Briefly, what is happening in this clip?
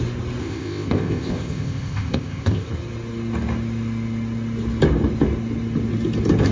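Mack LR garbage truck engine idling while refuse is tipped into the rear hopper with knocks and clatter.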